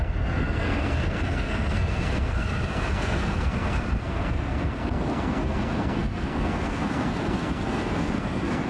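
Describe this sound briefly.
Freight train passing at speed: the steady rumble of diesel locomotives and railcars rolling on the rails.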